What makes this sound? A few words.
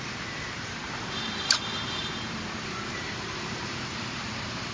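engine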